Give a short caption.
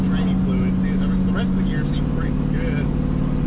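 Cammed 5.3 L LS V8 pickup heard from inside the cab while driving, with steady road noise.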